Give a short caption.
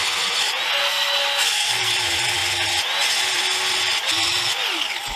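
Angle grinder grinding a steel part held in a vise: a steady high motor whine over the hiss of the disc on the metal.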